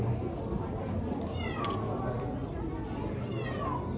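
A cat meowing twice, each call short and falling in pitch, over a background murmur of voices.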